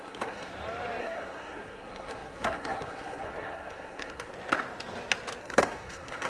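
Skateboards on a smooth indoor floor: sharp clacks of boards popping and landing every second or two, over the steady chatter of a crowd.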